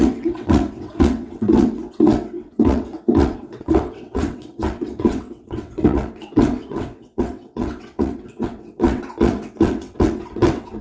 Sound effects > Objects / House appliances
WATRPlmb-Samsung Galaxy Smartphone, CU Plunger, Plungering on Toilet Nicholas Judy TDC
A plunger plungering on a toilet.
foley, Phone-recording, plunger, toilet, water